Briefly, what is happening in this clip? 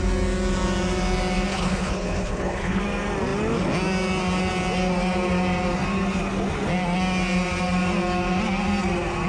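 Several tuned 49 cc two-stroke Puch Maxi mopeds racing flat out, heard from on board one of them.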